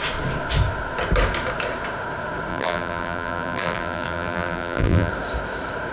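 About six sharp clicks and knocks of hand-mixer beaters being pulled out and handled against a stainless steel mixing bowl, the loudest knock about five seconds in.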